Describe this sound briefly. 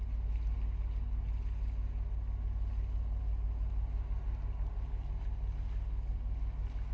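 Steady low rumble from a large container ship passing close by, mixed with wind buffeting the microphone.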